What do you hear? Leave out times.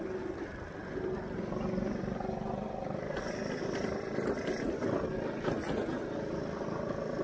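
Shifter go-kart engine running steadily while the kart drives over a potholed road, with knocks and rattles from the jolts.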